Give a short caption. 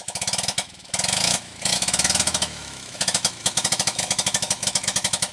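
Engine of a homemade helicopter started up.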